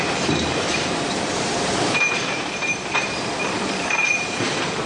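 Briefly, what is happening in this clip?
Automatic billet feeder for a forging furnace running: steady metallic clattering and rattling, with a few brief high metal squeals.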